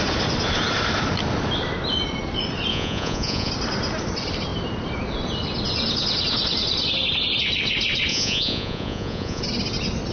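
Birds chirping with many short high calls, and a longer falling trill about six to eight seconds in, over faint outdoor background noise.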